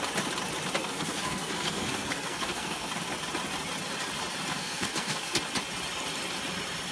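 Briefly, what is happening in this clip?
7¼-inch gauge miniature railway train running along the track: a steady rumbling run with scattered small clicks from the wheels on the rails, and a low hum that comes and goes.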